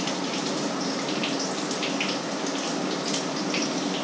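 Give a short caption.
Patties frying in hot oil in a pan: a steady sizzle with frequent small crackles and pops, over a low steady hum.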